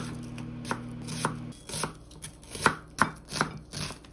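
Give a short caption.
A microwave oven door is shut with a knock and the microwave runs with a steady hum while it cooks potato wedges.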